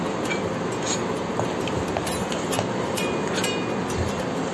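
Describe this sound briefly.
A spoon clinking and scraping against a mixing bowl while bread dough is stirred: scattered light clinks, some ringing briefly, over a steady background hiss.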